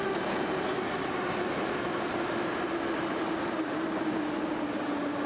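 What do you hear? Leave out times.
Moscow Metro train running through the station: a steady rumble of wheels on rail with a motor whine that falls slowly in pitch.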